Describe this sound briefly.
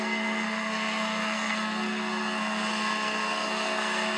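Small hovercraft's engine and air propeller running, a loud steady hum that shifts slightly in pitch now and then.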